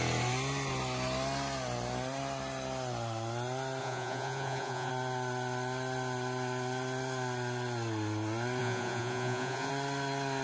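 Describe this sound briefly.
Troy-Bilt chainsaw with an 18-inch bar cutting through a fallen pine log.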